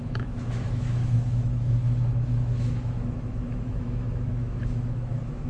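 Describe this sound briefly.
Steady low machine hum in a tiled bathhouse, typical of a ventilation or air-handling unit.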